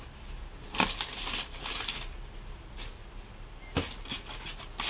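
Tissue paper rustling and crinkling as a sneaker is handled into its cardboard shoebox, with two light knocks, about a second in and about four seconds in.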